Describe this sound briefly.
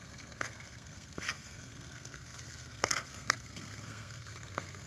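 Fishing-bait dough being squeezed and mixed by hand in a plastic basin.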